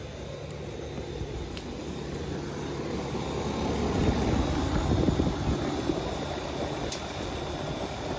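Outdoor air-conditioning condenser unit running with a steady low hum. A louder low rumble swells about four seconds in and eases off a couple of seconds later.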